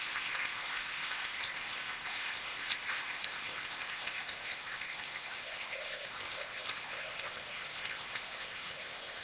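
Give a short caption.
Water trickling steadily from a small garden pond waterfall, spilling from a tub outlet into the pond, with a few light clicks scattered over it.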